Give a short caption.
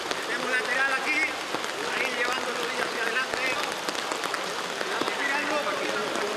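Steady rain falling on an open football pitch.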